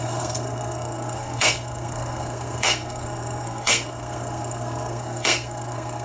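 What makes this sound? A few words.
flintknapping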